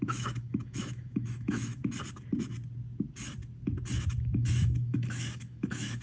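Pencil scratching on paper in quick back-and-forth strokes, about three a second, as a dark area is shaded in.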